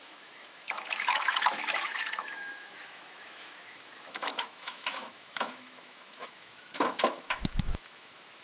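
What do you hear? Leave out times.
Chickens calling.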